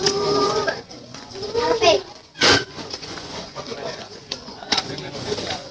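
Crowd voices calling and talking, with drawn-out pitched calls in the first couple of seconds. A single loud, sharp bang comes about two and a half seconds in, followed by low murmur and scattered small knocks.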